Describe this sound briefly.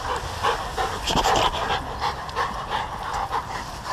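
A pack of dogs panting and sniffing close up as they crowd around a dig, with scattered short snuffles and clicks.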